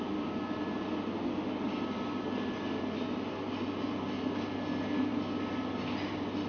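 Steady mechanical drone with a constant low hum, running without a break.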